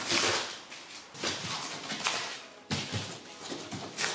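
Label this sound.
scraper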